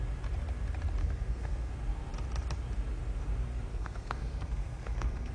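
Typing on a computer keyboard: a few scattered keystrokes, then one sharper, louder click near the end, over a steady low hum.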